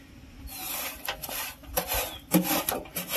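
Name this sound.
scrubbing brush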